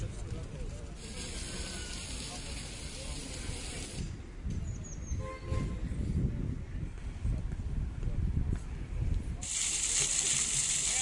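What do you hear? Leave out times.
A voice speaking Serbian over outdoor background noise.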